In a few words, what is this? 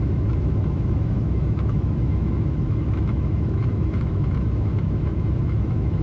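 jet engine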